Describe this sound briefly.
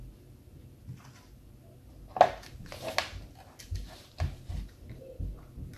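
Irregular handling noises as rhinestone trim is pressed onto a glitter-covered container: light clicks, taps and rustling.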